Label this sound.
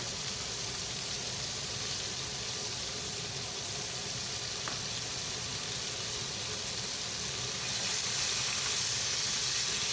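frying food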